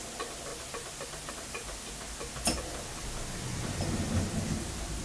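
Small Märklin 4097 model steam engine unit running slowly on steam from a homemade boiler, quiet and smooth, with light mechanical ticking and a couple of sharper clicks. A low hum grows louder in the second half.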